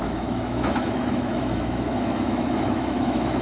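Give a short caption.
Diesel engine of a tracked hydraulic excavator running steadily under work, its pitch shifting slightly as it digs.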